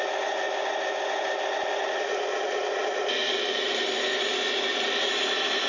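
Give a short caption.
Sound unit of a Taigen 1/16 scale Tiger II RC tank playing its simulated tank engine running through the model's small speaker, a steady buzzy drone.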